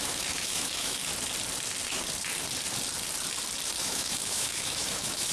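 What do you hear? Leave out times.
Heavy rain falling steadily in a thunderstorm, a dense hiss of patter with many small drop ticks.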